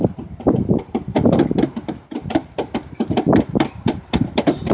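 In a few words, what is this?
hand tapping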